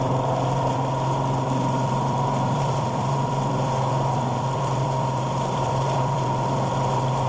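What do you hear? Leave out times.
Bass boat's outboard motor running at a steady cruising speed.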